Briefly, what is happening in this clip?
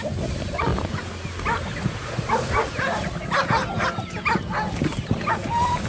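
Dogs barking repeatedly in a run of short barks.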